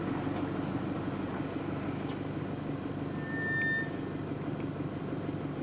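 Steady low rumble of an idling vehicle engine. A single short high whistle sounds over it about three and a half seconds in.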